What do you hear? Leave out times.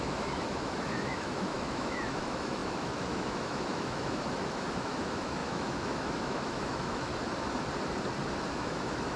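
A small river running high, its water rushing steadily over a stony bed.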